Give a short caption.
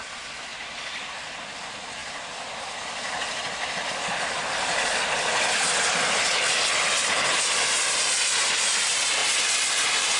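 Peppercorn A1 Pacific steam locomotive 60163 Tornado passing with its train of coaches.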